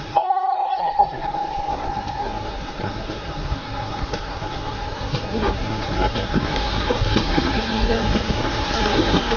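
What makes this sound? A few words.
steam train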